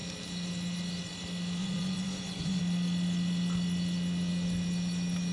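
Anet A8 3D printer printing: its stepper motors give a steady low hum that shifts pitch briefly about two and a half seconds in and again near the end, a little louder after the first change, over the steady whir of its cooling fans.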